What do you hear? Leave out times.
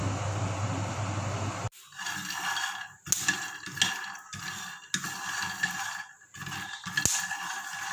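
Raw peanuts being dry-roasted without oil in a frying pan, stirred with a wooden spatula and by hand: the nuts rattle and scrape against the pan in quick, irregular clatters, with a thin steady high tone beneath.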